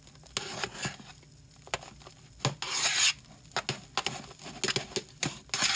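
A spatula stirring thick shaving foam in a clear mixing bowl: irregular clicks and taps as it knocks the bowl's side, with scraping swishes through the foam, a longer swish about three seconds in and another near six seconds.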